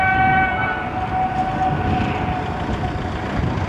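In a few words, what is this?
train horn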